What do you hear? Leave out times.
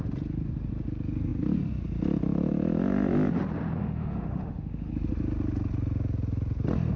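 Motocross dirt bike engine revving up and down as the rider opens and closes the throttle through the track.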